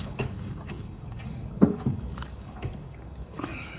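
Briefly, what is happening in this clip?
Wood scraping and rubbing.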